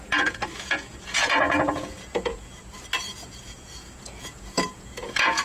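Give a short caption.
Hand tiling work: a trowel scraping and clinking against ceramic tiles and mortar in irregular strokes, with short ringing knocks in clusters.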